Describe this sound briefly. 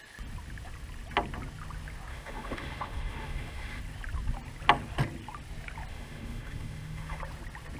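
Small fishing boat under way while trolling.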